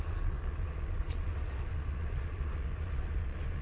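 Excavator's diesel engine running steadily, heard from inside the operator's cab as an even low hum, with one faint click about a second in.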